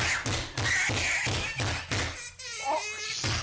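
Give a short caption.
A man bawling and wailing in exaggerated crying.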